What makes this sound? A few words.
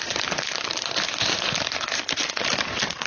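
plastic wrapper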